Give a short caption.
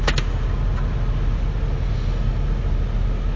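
Ford F-350 pickup's engine idling steadily, a low rumble heard from inside the cab.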